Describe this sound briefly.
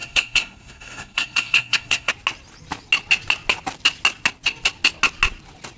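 Bamboo sticks of a stool frame tapped in quick succession with a flat piece held in the hand.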